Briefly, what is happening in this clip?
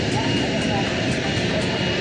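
Cirrus Vision Jet's single Williams FJ33 turbofan running as the jet taxis: a loud, steady high whine over a broad rush of jet noise.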